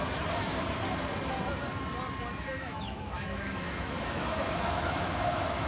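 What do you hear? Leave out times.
Fairground loop swing ride running.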